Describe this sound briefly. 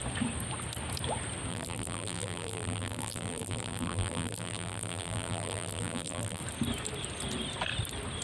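Outdoor mudflat ambience: a steady low rumble with many faint scattered clicks and crackles and a thin, steady high-pitched whine.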